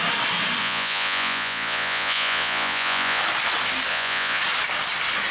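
Ice hockey play: skate blades scraping the ice and sticks knocking, heard as a steady hiss with a few faint knocks.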